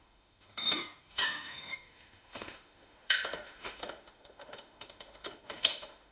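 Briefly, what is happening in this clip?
Metal clinking and clattering as a motorcycle's rear axle nut and chain adjuster hardware are worked by hand: a string of sharp, ringing metallic knocks.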